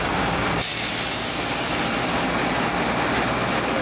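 Steady hissing engine noise of aircraft on an airport apron, turning suddenly louder and sharper about a second in.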